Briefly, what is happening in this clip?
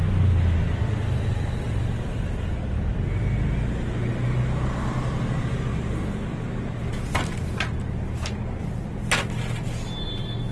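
Steady low background rumble.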